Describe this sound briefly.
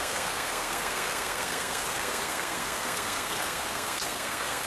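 Steady light rain falling, a soft even hiss.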